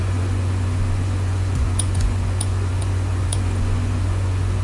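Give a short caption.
Computer mouse button clicking as the Clone tool is applied.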